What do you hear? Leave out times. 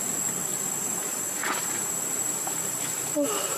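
Insects droning steadily on one high note.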